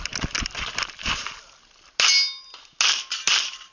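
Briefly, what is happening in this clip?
Rapid pistol fire from a single-stack 1911-style pistol shooting an IPSC Classic stage, in quick pairs and strings of shots with short pauses between them.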